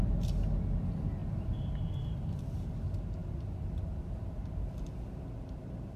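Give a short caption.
Car running in city traffic.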